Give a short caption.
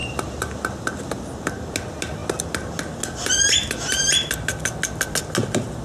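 A knife cutting a section off a bamboo pole.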